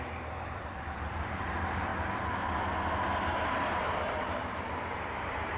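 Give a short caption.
Amtrak Empire Builder's bi-level passenger cars rolling past, with the steady, continuous noise of wheels running on the rails.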